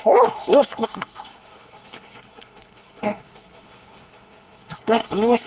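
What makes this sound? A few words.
dog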